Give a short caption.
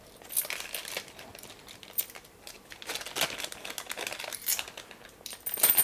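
Metal board-game coins clinking against each other as they are handled and gathered in the hands.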